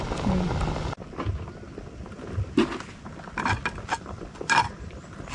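Several separate knocks and clinks of cooking pots and utensils being handled, the loudest a little before the end. Before them, about a second of steady background noise cuts off abruptly.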